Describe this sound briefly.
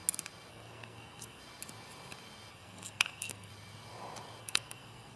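Scattered light metallic clicks and ticks of a hemostat and small fitting parts being handled while a Festo air fitting is worked back into a landing gear cylinder.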